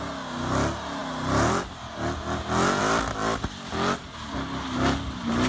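Sports car engine revving hard and repeatedly, pitch rising and falling, during a burnout with the rear tyres spinning in thick smoke.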